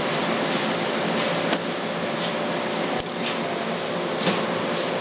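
Steady hiss with a faint steady hum, over which come a few soft clicks and rustles from fingers handling fishing line and small plastic float-rig parts, the sharpest click about two and a half seconds in.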